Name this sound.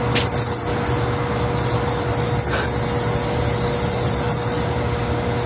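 cicada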